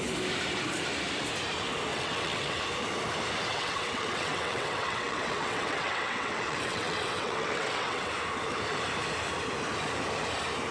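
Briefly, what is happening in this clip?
A passenger train of ICF coaches, hauled by a WAP4 electric locomotive, passing close by at speed.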